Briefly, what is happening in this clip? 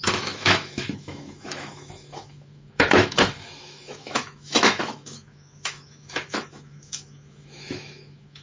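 Plastic clicks, snaps and scraping from the HP Mini 110-3100er netbook's case being handled, as its battery is unlatched and its plastic bottom cover is pried off by hand. Sharp clicks come irregularly throughout, with a couple of longer stretches of sliding, scraping plastic, over a faint low hum.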